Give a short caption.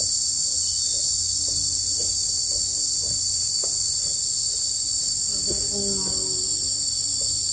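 Steady, high-pitched chorus of insects chirring without a break.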